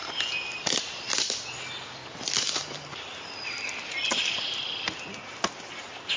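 Dry firewood sticks snapping: about half a dozen sharp cracks at uneven intervals, one of them a quick double crack.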